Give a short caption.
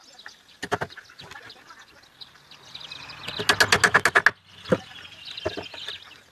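Cordless drill driving screws into wood.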